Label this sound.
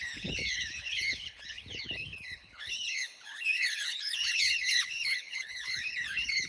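cockatoo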